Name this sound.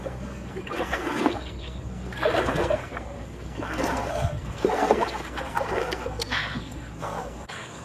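water splash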